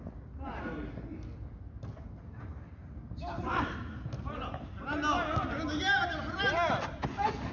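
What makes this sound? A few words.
shouting voices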